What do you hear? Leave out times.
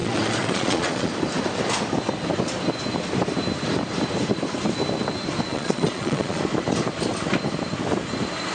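Hot oil sizzling and crackling in a large kadai as masala vadas deep-fry, over steady street traffic noise.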